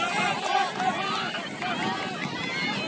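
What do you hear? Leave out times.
Several overlapping voices calling out on an ultimate frisbee field, indistinct and continuous, as players and sideline teammates shout during play.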